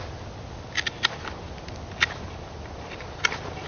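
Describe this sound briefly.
Knife blade shaving wood from a stick.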